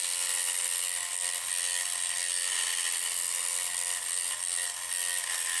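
Handheld electric dreadlocks machine running steadily as it is worked through a customer's hair: an unbroken motor buzz with a high hiss above it. It cuts in abruptly.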